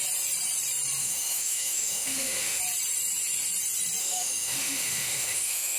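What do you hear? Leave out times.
Running machinery in a metal fabrication shop: a constant high hiss.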